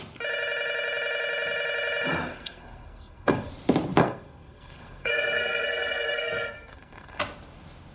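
Desk telephone ringing twice, each a trilling ring of about two seconds, with a few short handling sounds at the desk between the rings.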